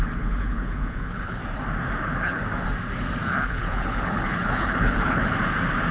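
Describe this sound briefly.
Steady rush of airflow over a helmet-mounted GoPro in paraglider flight: a low rumble under an even hiss.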